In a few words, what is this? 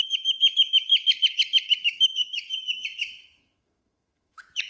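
cockatiel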